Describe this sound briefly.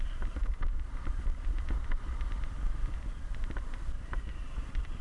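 Motorcycle riding along a rough dirt embankment: engine running under a heavy, steady rumble of wind buffeting the microphone, with a few sharp knocks.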